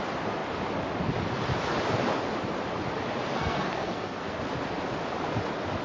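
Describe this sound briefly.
Small waves breaking and washing up on a sandy Lake Michigan shore.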